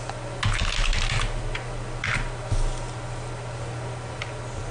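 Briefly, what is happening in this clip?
Typing on a computer keyboard: bursts of quick keystrokes with short pauses between them.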